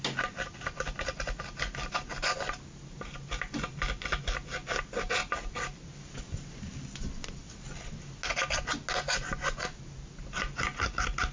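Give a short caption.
A metal-tipped tool scraping pressed eyeshadow powder out of a palette's metal pans: bursts of quick, rhythmic scratching strokes with short pauses between them.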